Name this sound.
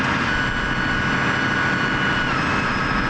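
tractor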